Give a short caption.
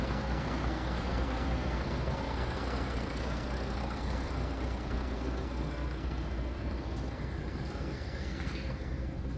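Scania P94 tipper truck's 9-litre five-cylinder diesel engine idling steadily.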